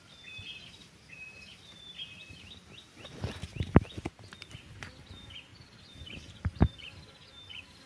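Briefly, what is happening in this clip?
A small bird chirping over and over in short, high, stepping notes, with a few dull thumps.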